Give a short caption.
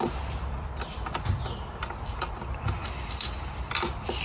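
Scattered small clicks and knocks of a screwdriver and screws working against the plastic underside of a mobility scooter's chassis.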